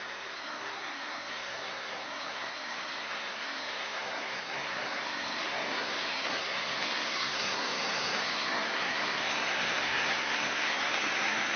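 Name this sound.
waterfall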